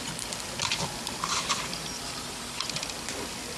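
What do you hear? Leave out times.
Scattered light metallic clicks and taps as an aluminum quick-adjust depth stop block is fitted onto a drill press's threaded depth-stop rod.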